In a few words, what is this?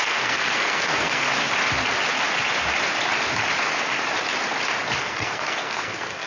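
applause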